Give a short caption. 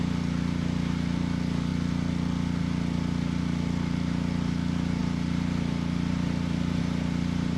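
Small petrol engine running steadily at constant speed, most likely a gas pressure washer powering the spray.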